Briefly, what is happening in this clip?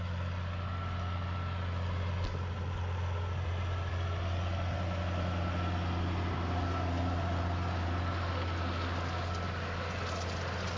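John Deere 6830 tractor engine running steadily under working load, with a thin steady whine above the engine note.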